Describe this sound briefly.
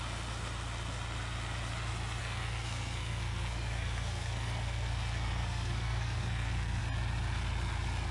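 Hiss of a fire hose spraying a reduced-flow stream of water and foam agent onto burning coal, over the steady low hum of an engine.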